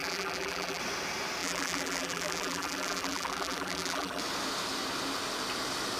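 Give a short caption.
Steady machinery noise with a faint constant whine, from a dry-bulk loading station running while dolomite is loaded through a heavy-duty telescopic loading chute.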